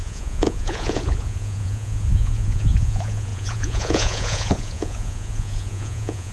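A hooked largemouth bass thrashing and splashing at the water's surface about three and a half seconds in, with a few lighter splashes or knocks scattered around it, over a low steady rumble.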